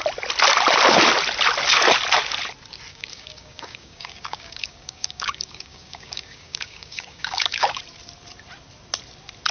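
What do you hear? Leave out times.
Shallow muddy water sloshing and splashing as water mimosa is pulled up and swished through it, with scattered small drips and trickles.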